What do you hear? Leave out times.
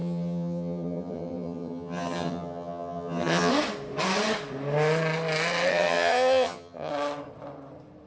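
Supercar engines, among them a Lotus Evora GT430 and a Ferrari FXX K, revved hard and dropping back over and over while the cars spin donuts and powerslide, with tyres scrubbing on the tarmac.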